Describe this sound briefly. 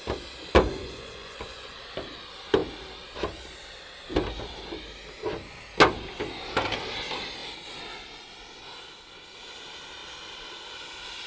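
Gas cutting torch hissing steadily while cutting old truck sheet metal.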